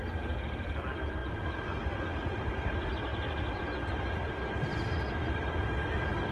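Electric train approaching in the distance: a steady low rumble that grows slowly louder, with a steady high-pitched whine over it.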